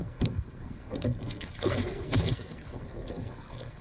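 Water slapping and lapping against the plastic hull of a sit-on-top kayak on choppy sea, with several irregular hollow knocks and light wind on the microphone.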